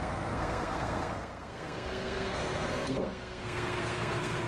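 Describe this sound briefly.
Heavy diesel engine of a truck-mounted mobile crane running steadily under a lift.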